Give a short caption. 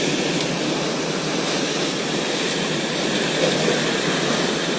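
Sea surf breaking and washing over rocks: a steady rushing noise.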